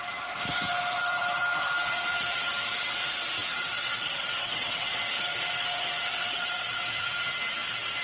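Model trains running on a layout: the steady whine of small electric locomotive motors with the rumble of wheels on track as a freight train passes close by, loudest about a second or two in.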